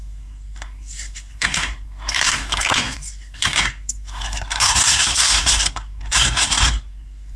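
Small hard plastic toy parts being handled and clattered, in five or so short rattling bursts over about five seconds.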